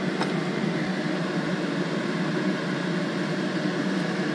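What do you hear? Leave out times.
A spatula scraping and knocking against a wok as scrambled eggs and scallops are stirred and scooped out.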